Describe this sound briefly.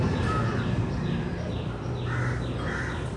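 Crows cawing.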